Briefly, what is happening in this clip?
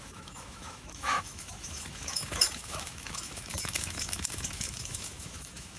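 Footsteps and rustling along a wet, muddy footpath through long grass, made up of irregular short clicks.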